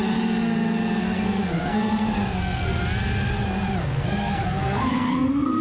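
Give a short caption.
Loki X5 quadcopter's electric motors and propellers whining close to the onboard camera, the pitch rising and falling constantly with the throttle. There are several brief dips where the throttle is pulled back.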